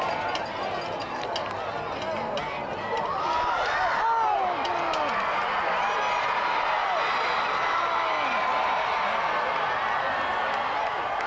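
Football crowd in the stands shouting and cheering, many voices at once. It swells about three and a half seconds in and stays loud as a long run breaks open.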